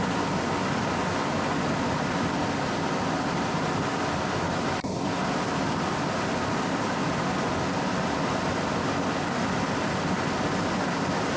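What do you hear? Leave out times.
Steady rush of water pouring through a spillway.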